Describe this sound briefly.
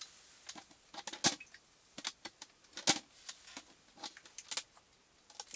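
Sharp clicks and clatters of hands working a round plastic live-bait bucket and its lid on the ice.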